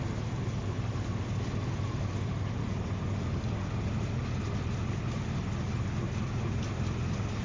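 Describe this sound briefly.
Three-wheeled auto-rickshaw's small engine running steadily while it drives through floodwater, heard from inside the open cab.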